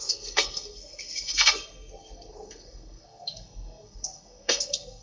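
Drops of dahi bara batter pressed through a perforated aluminium strainer fall into hot frying oil, giving irregular sharp crackles and pops.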